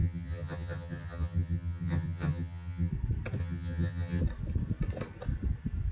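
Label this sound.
computer keyboard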